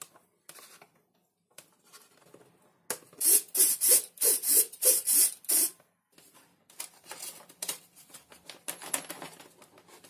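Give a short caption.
Close-up handling sounds of a foam RC plane being assembled by hand: small clicks, taps and scratchy rustling of foam and plastic parts.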